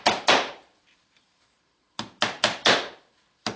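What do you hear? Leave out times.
Small hammer driving tiny nails into a wooden wing rib held in a jig.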